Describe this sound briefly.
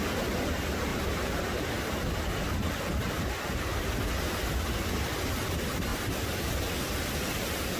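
Ocean surf washing steadily in the shallows as small waves break on the beach, with wind rumbling on the microphone.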